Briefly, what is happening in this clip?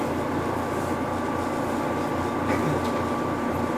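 Steady hum of a 413 series electric train standing with its equipment running, with a thin constant tone above a low throb and no rising motor whine.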